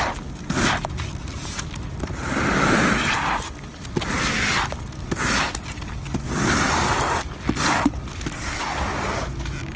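Squeegee pushing wet asphalt sealer across a driveway in repeated strokes, a scraping swish about every two seconds.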